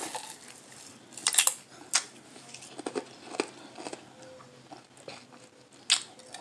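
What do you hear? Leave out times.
Crushed blended ice being bitten and chewed: irregular crisp crunches.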